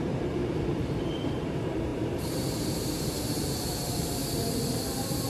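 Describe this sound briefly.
Electric commuter train running past a station platform.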